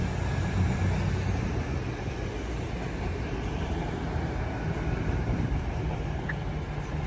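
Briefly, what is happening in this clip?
Diesel train's engine running at a station.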